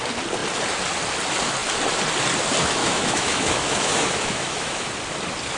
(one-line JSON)
{"title": "Carrer Costa den Josep Macià, 5, 17310 Lloret de Mar, Girona, Испания - Sea hitting big rock", "date": "2018-09-06 16:25:00", "description": "Sea hitting a big rock plato, splashes, rare distance spanish voices.", "latitude": "41.70", "longitude": "2.86", "timezone": "Europe/Madrid"}